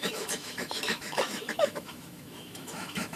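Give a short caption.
Colouring pencil scratching on paper in quick back-and-forth strokes, filling in a colouring page.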